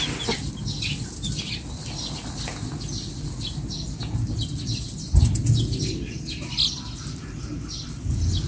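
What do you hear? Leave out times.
Silkie chickens clucking and their chicks peeping in short high calls scattered throughout.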